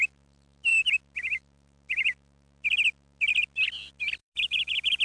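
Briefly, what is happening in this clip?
Ducklings peeping: runs of rapid, high, shrill peeps in short bursts with brief gaps between them, over a faint steady low hum.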